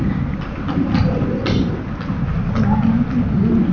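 Airport terminal background noise: a steady low rumble with a few faint clicks and knocks.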